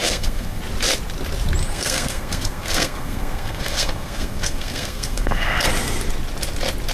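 Plastic layers of a 10x10 puzzle cube being turned by hand: irregular rasping clicks and scrapes as slices are moved in and out to pair edge pieces.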